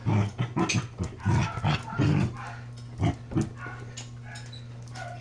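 Puppies and an adult dog play-fighting: a quick run of short growls and yips for about two and a half seconds, then two more brief ones and a lull.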